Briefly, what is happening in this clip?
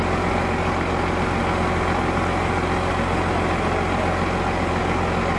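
A truck engine running at a steady speed, a low even drone with no change in pitch, typical of the crane truck's engine left running to work the hydraulic boom.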